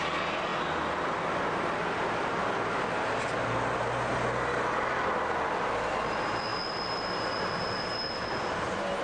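Heavy street traffic with double-decker buses passing close, their diesel engines giving a low hum in the middle. A thin, steady high squeal sounds for about two seconds from around five and a half seconds in.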